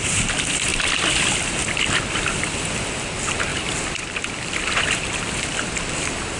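Shallow stream water splashing close to the microphone in many small, irregular splashes and clicks over a steady hiss.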